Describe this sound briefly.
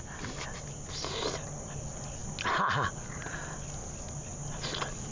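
A man eating rice and meat by hand: close, wet chewing and lip-smacking.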